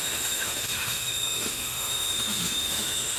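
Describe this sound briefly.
1/24-scale Axial SCX24 pull truck's Micro Komodo brushless motor and drivetrain giving a steady high whine while dragging a weighted pulling sled under load, with faint mechanical clicking.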